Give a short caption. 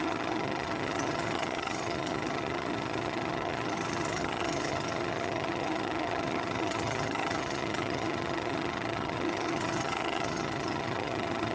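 8mm cine projector running.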